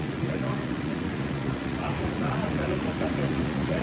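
Steady low roar of a commercial kitchen: the ventilation and gas-fired grill burners running, with faint voices in the background.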